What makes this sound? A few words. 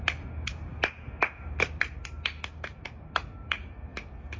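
hand clapping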